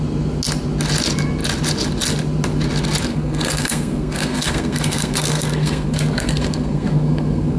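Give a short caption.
Small pieces of rough opal clicking and clinking against each other as fingers pick through them.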